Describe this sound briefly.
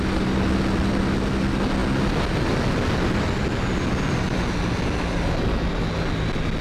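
Aprilia RS 457's parallel-twin engine running at high speed under heavy wind rush on the microphone.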